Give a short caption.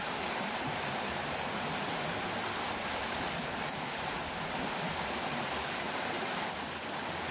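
Small waterfall: river water pouring over a rock ledge and churning white into a pool below, a steady rushing noise.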